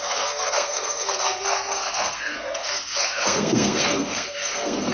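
Scouring pad scrubbing greasy ceramic wall tiles, a rasping rub in quick repeated strokes. The grease is stuck fast and hard to remove.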